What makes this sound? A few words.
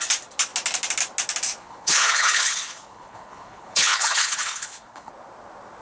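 air pistol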